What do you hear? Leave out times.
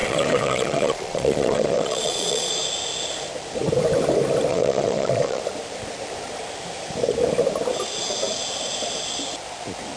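Scuba diver breathing through a demand regulator.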